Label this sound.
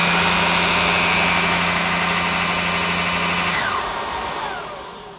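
vacuum cleaner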